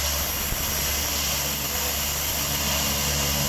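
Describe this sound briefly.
Cessna 208 Caravan's single Pratt & Whitney PT6A turboprop running at taxi idle, a loud high turbine whine over a pulsing propeller drone.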